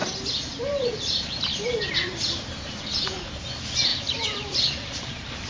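Small birds, likely house sparrows, chirping busily and overlapping. A few lower, arching calls come in between.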